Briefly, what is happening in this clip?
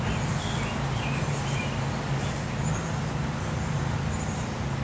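Outdoor ambience: a steady low rumble.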